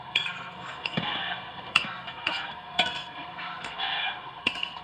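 Metal fork and spoon clinking and scraping against a bowl while food is scooped up. Several sharp clinks come irregularly, the loudest about three seconds in.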